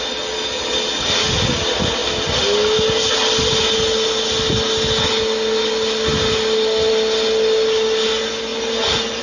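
Industrial machinery running with a steady hum and irregular low knocks; about two and a half seconds in, a steady motor whine comes in and holds.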